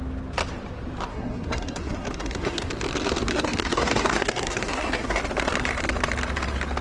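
Street ambience with a rapid rolling clatter of wheels on a hard street surface passing by. It swells to its loudest about four seconds in, then eases off.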